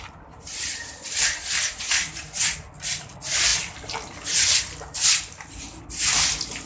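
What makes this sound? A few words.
broom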